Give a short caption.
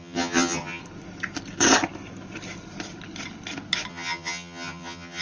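Eating utensils clinking and scraping against a hot-pot pan and bowl in scattered clicks, with a few louder short bursts.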